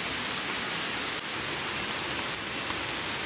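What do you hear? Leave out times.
Steady rain falling on forest foliage, a dense, even hiss.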